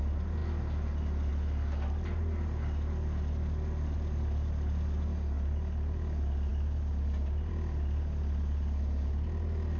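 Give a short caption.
Mini excavator's diesel engine running steadily with a deep hum.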